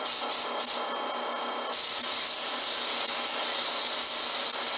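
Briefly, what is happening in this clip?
Air spray gun spraying primer onto cabinet doors, a loud hiss of air and paint mist.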